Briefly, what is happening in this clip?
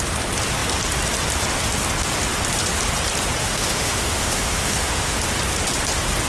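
Steady rain falling, an even hiss of rainfall with many small, sharper drop ticks scattered through it.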